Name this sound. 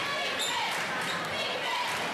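scoreboard horn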